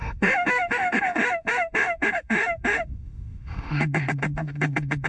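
Mallard-style duck quacking: a rapid run of falling-pitch quacks for about two and a half seconds, then after a short pause a second, faster run of quacks over a steady low drone.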